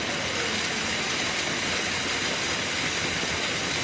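Hailstorm: hail and rain pelting down outside in a steady, dense hiss that holds even throughout.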